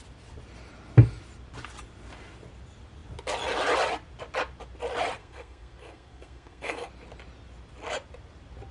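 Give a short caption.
Palette knife scraping and spreading acrylic paint across a canvas in a run of short strokes.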